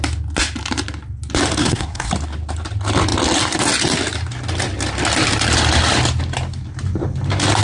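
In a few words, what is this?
shrink-wrap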